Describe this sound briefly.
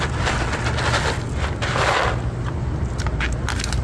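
Crunching and rustling from cat feeding, dry food and bowls handled at close range.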